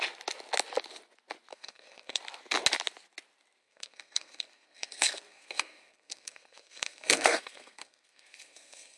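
Plastic bags crinkling and rustling in irregular bursts as a small zip bag of glitter is worked out of a larger bag, with the loudest burst about seven seconds in.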